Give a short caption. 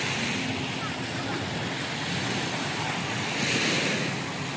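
Surf washing on a sandy beach.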